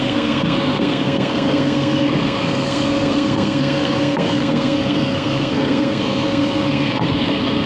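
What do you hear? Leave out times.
Chopped tomatoes, onion and parsley sizzling in a frying pan while a spatula stirs them. There are a few sharp taps of the spatula against the pan, and a faint steady hum underneath.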